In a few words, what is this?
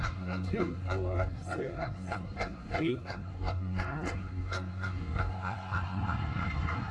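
goose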